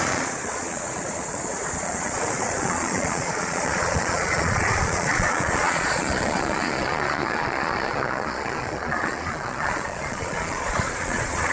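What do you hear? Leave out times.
Skis gliding over packed snow, with wind across the microphone: a steady rushing hiss.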